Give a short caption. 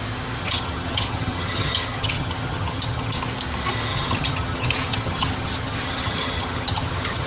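Scattered light clicks and taps from a removed cassette deck mechanism being handled and turned over by hand, with dull low bumps against the bench, over a faint steady hum.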